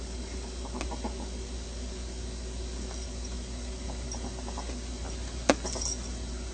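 Ferret making faint clucking dooks in short clusters over a steady background hiss, with one sharp click a little before six seconds in.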